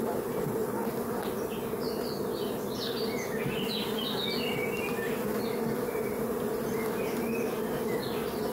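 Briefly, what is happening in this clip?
Steady hum of a honeybee colony buzzing over an open hive whose frames are lifted out.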